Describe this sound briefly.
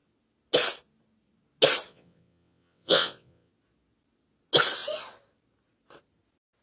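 A woman sneezing over and over in rapid fits.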